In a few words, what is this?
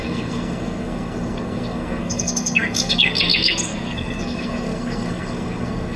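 songbird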